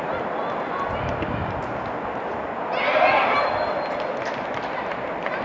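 Outdoor football pitch ambience with distant shouting from players and spectators; a louder shout rises about three seconds in and lasts under a second.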